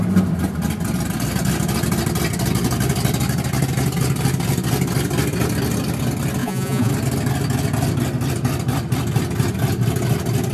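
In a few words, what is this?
car exhaust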